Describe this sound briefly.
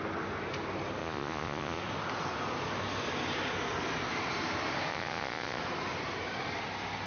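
A car passing on a rain-soaked road.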